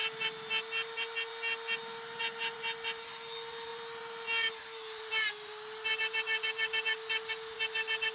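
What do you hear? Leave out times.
Handheld electric rotary engraving tool running with a steady high motor whine, its burr ticking and scratching rapidly as it cuts lines into the surface.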